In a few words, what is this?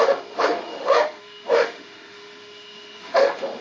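dog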